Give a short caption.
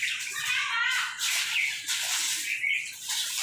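Small birds chirping, short chirps repeated many times.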